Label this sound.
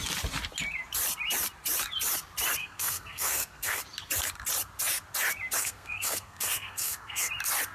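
spray paint can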